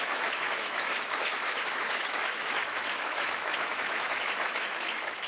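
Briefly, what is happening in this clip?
Audience applauding: steady, even clapping from a large seated crowd after a choir performance.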